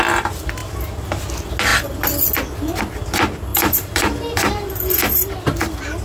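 Kitchen knife slicing vegetables on a chopping board: a steady run of knocks, about two or three a second, starting about one and a half seconds in.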